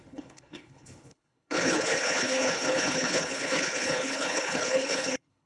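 Mini blender motor running steadily for about three and a half seconds, blending raw almonds and water into almond milk, then cutting off abruptly. A few faint clicks come before it.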